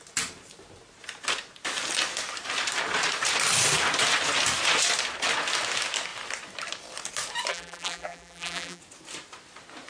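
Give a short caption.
Sheets of white newsprint packing paper crinkling and rustling as they are folded and pressed flat by hand around a large plate.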